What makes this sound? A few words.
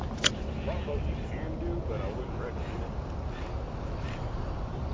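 fishing reel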